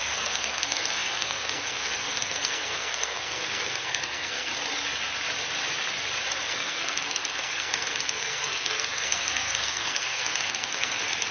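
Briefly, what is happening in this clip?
N-gauge model trains running on the track.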